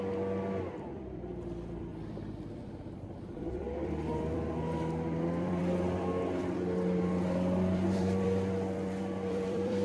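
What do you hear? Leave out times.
Leaf blower engine running at high throttle.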